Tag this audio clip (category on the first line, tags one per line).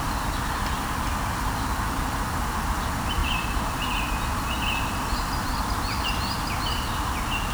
Soundscapes > Nature
alice-holt-forest
nature